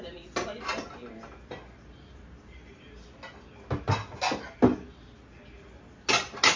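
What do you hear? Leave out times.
Clean dishes and cutlery from a dishwasher clinking and clattering as plates and bowls are stacked onto cabinet shelves. The sharp clinks come in irregular bursts.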